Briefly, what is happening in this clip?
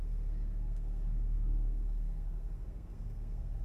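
Steady low rumble of a vehicle heard from inside its cab, its engine running.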